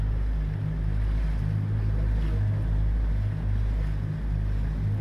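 Tour boat's engine running steadily under way: a loud, even low drone, with water rushing past the hull and wind buffeting the microphone.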